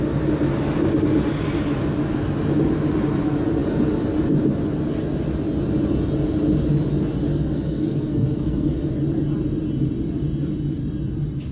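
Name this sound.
tram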